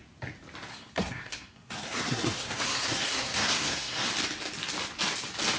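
Packaging rustling and crinkling as hands rummage through a gift hamper, beginning about one and a half seconds in after a few light knocks.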